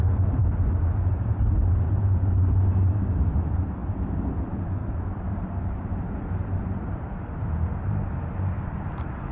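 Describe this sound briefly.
Road traffic on a busy multi-lane city street.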